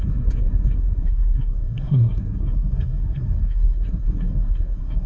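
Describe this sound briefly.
Honda Brio's engine and road noise rumbling steadily inside the cabin while driving slowly.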